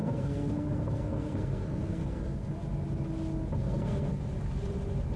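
Car engine and exhaust running at low speed during a manoeuvre, heard from inside the car: a steady deep rumble with a brief knock about three and a half seconds in. The driver takes the noise for a broken exhaust, which is hanging loose and bouncing.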